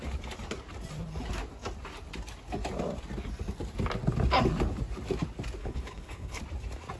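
Dogs and puppies scuffling on a wooden deck, their claws and paws clicking and tapping on the boards in quick irregular bursts, loudest about halfway through.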